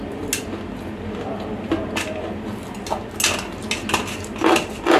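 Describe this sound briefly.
Close-miked dry crunching and crackling of semi-roasted clay being bitten and chewed.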